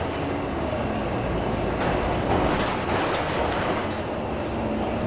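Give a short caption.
Cabin sound of an Orion VII Next Generation diesel-electric hybrid city bus under way: steady drive and road noise with a faint high whine that slowly rises and falls as the bus speeds up and slows. Occasional short rattles and knocks from the body and fittings over bumps.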